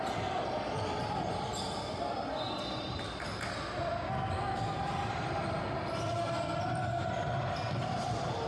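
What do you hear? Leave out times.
A basketball bouncing on a hardwood gym floor during play, with a steady background of players' and spectators' voices echoing in a large gym.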